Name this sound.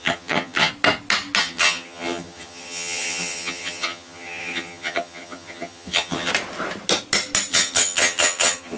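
screwdriver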